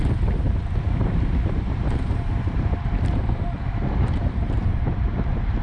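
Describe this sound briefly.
Heavy wind buffeting the microphone of a camera on a moving bicycle, with frequent small knocks and rattles from the ride over rough ground.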